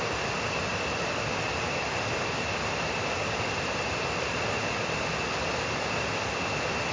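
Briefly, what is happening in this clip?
Shallow rocky stream rushing and splashing over boulders and cobbles in a steady rush of water, with a steady high-pitched tone held over it.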